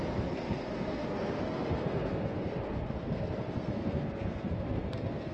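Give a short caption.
Steady rush of wind buffeting a helmet-mounted camera's microphone during a high-speed downhill longboard run, mixed with the continuous roar of longboard wheels rolling on asphalt.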